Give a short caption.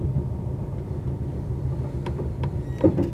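Night Riviera sleeper train running on the rails, heard from inside the carriage.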